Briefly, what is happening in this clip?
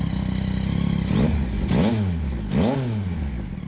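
Yamaha Tracer 9 GT's 890 cc inline three-cylinder engine idling steadily.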